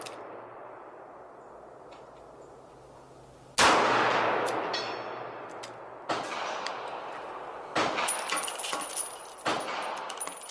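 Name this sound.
revolver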